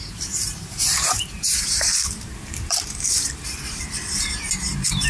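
Hand trowel digging into garden soil: quiet, scattered scraping and crunching, with a few sharp clicks.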